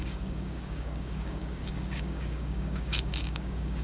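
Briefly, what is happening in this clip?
Small craft scissors making faint, irregular snips through paper, trimming a small cut-out shape.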